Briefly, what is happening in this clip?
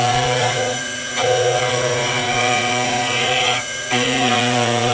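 Small bench milling machine's motor running steadily, its rotating cutter grinding away the hard epoxy potting on a USB security token.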